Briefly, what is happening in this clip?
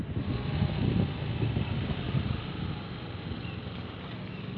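Wind buffeting the microphone on a moving two-wheeler.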